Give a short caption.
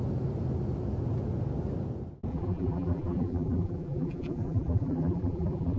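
Steady in-flight cabin noise of an Airbus A330-300 airliner: the even, low noise of engines and airflow heard from a passenger seat.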